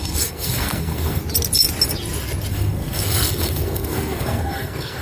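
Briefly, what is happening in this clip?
Handling noises: light scrapes and small clinks.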